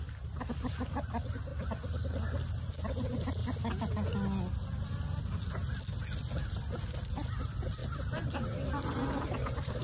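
A flock of free-range chickens clucking as they forage, with short scattered calls and a few longer pitched ones, over a steady low rumble.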